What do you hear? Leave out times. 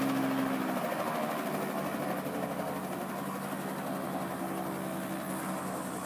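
Robinson R44 light helicopter hovering low and settling onto grass, its piston engine and rotor running steadily and loud.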